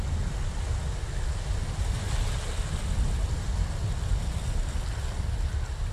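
Wind rumbling on the microphone over small waves washing and fizzing over the shoreline rocks, the wash swelling about two to four seconds in.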